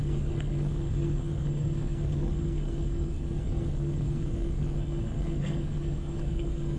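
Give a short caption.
Airbus A319-100 jet engines at low taxi power heard from inside the cabin: a loud, steady drone with a low hum and a higher steady tone.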